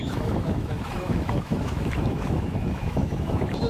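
Wind buffeting the microphone on an open boat, a steady low rumble.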